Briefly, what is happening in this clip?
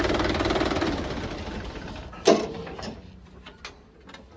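Swaraj 843 XM tractor's three-cylinder diesel engine running steadily at idle.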